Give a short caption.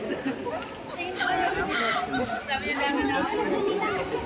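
Several people talking at once, indistinct conversational chatter in a large reverberant room.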